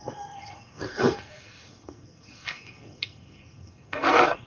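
Close-up sounds of a person eating: two short breathy noises, about a second in and again near the end, between mouthfuls. A single light click of a metal fork on the plastic plate comes in between.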